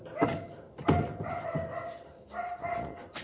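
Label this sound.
dog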